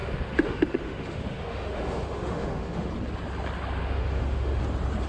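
Wind buffeting the microphone over waves washing against the rocks, with a few sharp clicks a little under half a second in.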